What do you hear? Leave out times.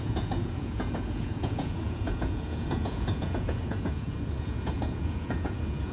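Union Pacific intermodal freight train's container cars rolling steadily past a grade crossing: a continuous low rumble of wheels on rail, with a running patter of clicks and clacks from the wheels.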